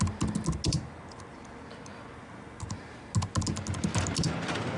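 Light, irregular clicks in two short bursts, one at the start and one near the end, with a quiet gap between.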